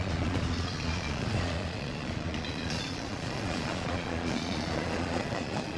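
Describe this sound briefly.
Double-stack intermodal freight train rolling past: the steel wheels of its well cars run steadily over the rails with continuous rumbling and clatter.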